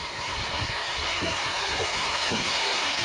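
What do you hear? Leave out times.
Freight train hauled by DSB class MZ diesel locomotives passing close by: the sound grows from a distant rumble with a few low thumps to a loud, steady rolling of covered freight wagons over the rails, with rapid wheel clicking.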